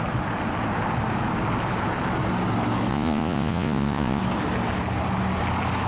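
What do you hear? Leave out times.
Steady road traffic: cars and trucks driving through and pulling away.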